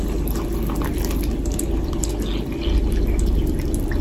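Water pouring faintly in a thin stream from a jug into a bowl of flour and liquid batter ingredients.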